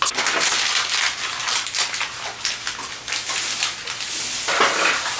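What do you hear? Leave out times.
Short hisses of an aerosol spray-paint can, and many quick taps and crinkles of crumpled paper dabbed onto the wet paint.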